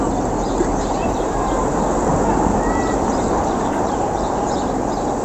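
Steady low rushing outdoor noise by open water, with faint scattered high chirps and one short thin whistle-like note about two and a half seconds in.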